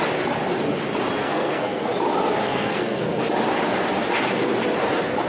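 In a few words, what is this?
tennis ball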